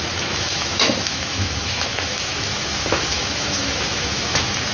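Rice and vegetables stir-frying in a steel wok, a steady sizzle, with a metal spatula clinking and scraping against the wok a few times; the sharpest clink comes about a second in.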